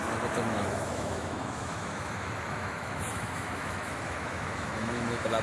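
Steady car noise from inside a vehicle, heard through its open window, with short faint voices twice.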